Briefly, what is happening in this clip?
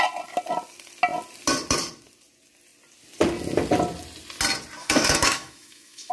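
Metal spoon scraping and knocking against a metal pan as fried onion, sweet pepper, celery and tomato paste are scraped out.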